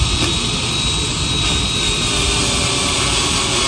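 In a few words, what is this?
pole saw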